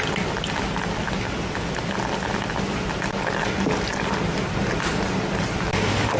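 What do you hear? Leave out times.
Thick mango jam cooking in an enamel saucepan and being stirred with a wooden spatula.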